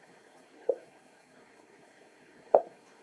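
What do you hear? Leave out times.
Marker pen on a whiteboard while words are written.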